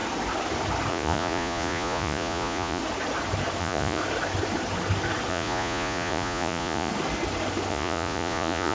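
Steady, quiet background hiss with a faint low hum underneath; no distinct events stand out.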